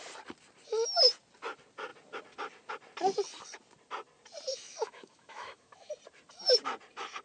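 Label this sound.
animal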